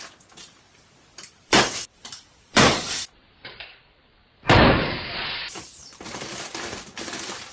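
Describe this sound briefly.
Foil star balloon crinkling and crackling as it is handled and its neck is picked open.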